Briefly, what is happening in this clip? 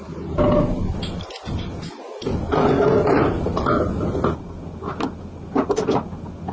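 Copper tubing and a small handheld tube cutter being handled: light clicks, taps and scrapes as the cutter is fitted onto the tube and tightened. The sounds come in a few irregular bursts.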